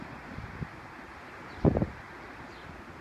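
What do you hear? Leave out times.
Outdoor ambience: a steady hum of distant traffic.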